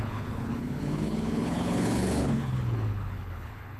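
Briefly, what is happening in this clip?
A motor vehicle engine running.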